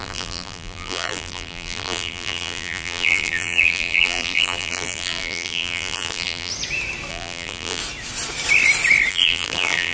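Nylon carry bag of a pop-up shelter tent rustling and crinkling as it is handled, with scattered sharper crinkles. Birds chirp in the background in two spells, about a third of the way in and again near the end.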